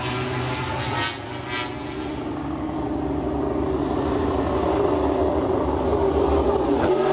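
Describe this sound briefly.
MotoGP prototype motorcycle's inline-four engine at high revs, getting louder as the bike approaches.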